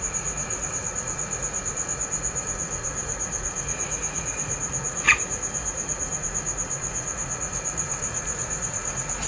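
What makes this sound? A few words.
insect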